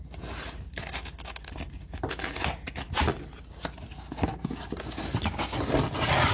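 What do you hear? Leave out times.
A cardboard box being handled and opened, its flaps and inner packaging scraping and rustling.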